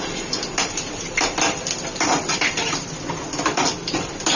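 Metal ladle scraping and knocking against a steel kadhai as whole spices are stirred in hot oil, in an irregular run of sharp clinks and scrapes.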